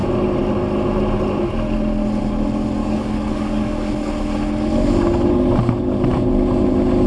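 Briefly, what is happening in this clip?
Evinrude outboard motor running at speed while towing a tube, with wind and water rushing past.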